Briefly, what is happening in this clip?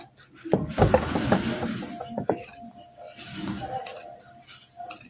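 Scissors cutting through heavy gobelin upholstery fabric: irregular snips and clicks.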